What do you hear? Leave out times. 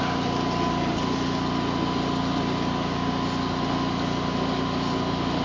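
A sewer hydro-jetter's engine running steadily with a constant drone and hum.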